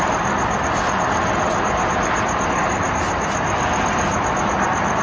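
Steady night ambience: a low, even hum of distant traffic, with a cricket chirping in a fast, even pulse.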